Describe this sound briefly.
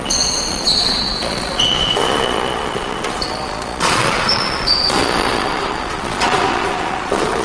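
Basketball bouncing and being caught, with sharp thuds echoing in a large gym, mixed with several short high-pitched squeaks of sneakers on the hardwood floor as players cut and stop.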